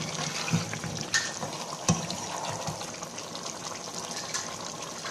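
Chicken and potato curry sizzling and bubbling in a frying pan while being stirred with a spatula, with a few short scrapes and knocks of the spatula against the pan. The sound drops out for a moment near the end.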